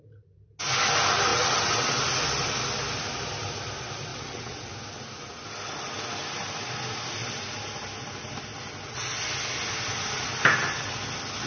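Hot water poured into hot ghee-roasted semolina in a kadhai, sizzling and hissing. It starts suddenly about half a second in and carries on steadily, getting louder again a few times.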